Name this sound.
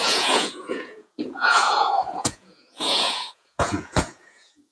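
boxing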